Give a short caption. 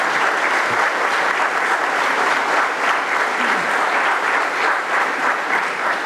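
Audience applauding steadily, dense clapping from a seated crowd after a speech.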